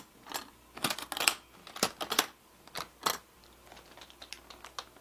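Metal latches of an aluminium hard rifle case being flipped open: a quick run of sharp metallic clicks and snaps, about a dozen, some in pairs, over the first three and a half seconds, then only faint handling ticks.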